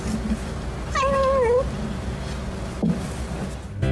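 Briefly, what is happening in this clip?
Domestic cat vocalising.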